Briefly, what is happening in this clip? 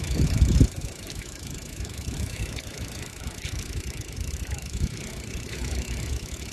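Bicycle riding with a camera mounted on the bike.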